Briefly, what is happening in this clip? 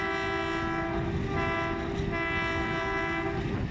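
Pakistan Railways GRU 20 (GE U20C) diesel-electric locomotive's engine running hard under load, a loud steady rumble with the noise of the train on the rails.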